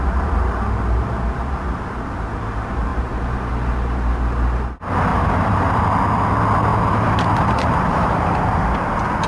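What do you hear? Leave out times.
2007 Volkswagen Beetle's 1.6-litre four-cylinder petrol engine idling.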